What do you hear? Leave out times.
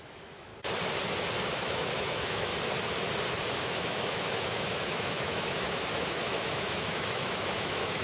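Water released through a dam's sluice gate, rushing and churning white over rocks below in a steady roar of noise.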